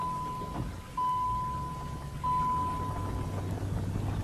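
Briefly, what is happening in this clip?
Low, fairly faint rumble of a Chevrolet Corvette C4's V8 engine as the car pulls away.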